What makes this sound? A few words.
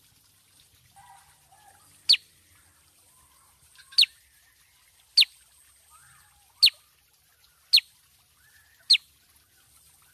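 bulbul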